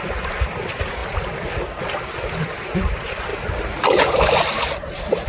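Steady rush of river water flowing past, with wind buffeting the microphone in low rumbles. A brief, louder burst of noise comes about four seconds in.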